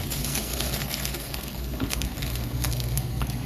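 Slices of canned beef loaf sizzling and crackling as they brown in a nonstick frying pan, with many small pops. A spatula scrapes and taps against the pan as the slices are turned over.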